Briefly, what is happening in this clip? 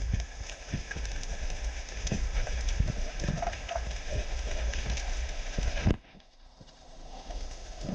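Underwater ambience picked up by a camera's housed microphone: a dense, irregular crackle of small clicks over a low water rumble, with a few heavier knocks.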